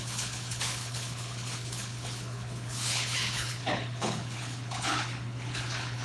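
Restaurant room tone: a steady low hum with scattered faint clatter of dishes and two short knocks about three and a half seconds in.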